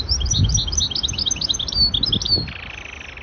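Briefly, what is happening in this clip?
Goldfinch hybrid singing: long phrases of fast twittering trills and chirps.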